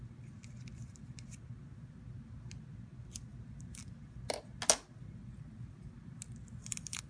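Scissors snipping yarn: two sharp clicks about half a second apart a little past the middle, the second the louder. Soft rustling and small ticks follow as the yarn and crochet hook are handled, over a low steady hum.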